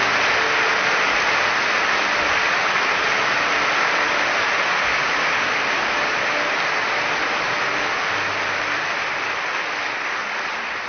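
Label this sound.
audience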